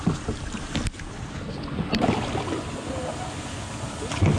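Kayak paddling: water swishing with the paddle knocking on the plastic hull. There are two sharp knocks, about one and two seconds in, and a heavier thump near the end.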